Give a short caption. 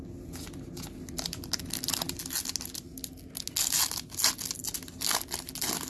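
Foil trading-card pack wrapper being torn open and crinkled by hand.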